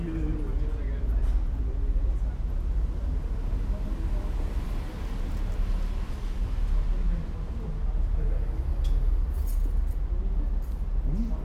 stuttgart, dorotheenstraße, unter arkaden
gang unter den arkaden der alten markthalle, schritte, verkehr
soundmap d: social ambiences/ listen to the people - in & outdoor nearfield recordings